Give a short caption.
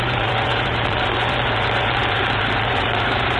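1987 BMW R80RT's air-cooled flat-twin engine running steadily at road speed, heard from a camera mounted on the engine bar, mixed with heavy wind noise on the microphone.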